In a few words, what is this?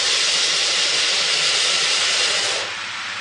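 balloon burner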